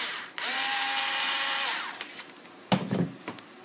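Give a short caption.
Cordless drill-driver with a Torx bit undoing a small screw: three short trigger bursts.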